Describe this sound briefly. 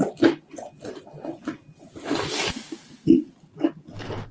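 Close-up chewing of pineapple pizza: a run of short, crisp mouth clicks and crunches from the crust.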